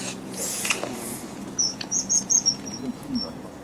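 A small bird chirping: a run of short, high, thin notes starting about two seconds in. Before that, rustling from hands working paste bait in a bowl.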